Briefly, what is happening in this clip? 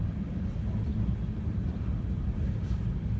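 Norfolk Southern freight train rolling past: a steady low rumble of the cars with scattered sharp clicks and knocks from the wheels and couplers. The loudest cluster of clicks.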